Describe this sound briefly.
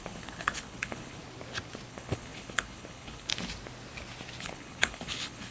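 Close-up handling of paper and craft materials on a journal page: scratchy rustling and scraping with many light, sharp clicks and taps.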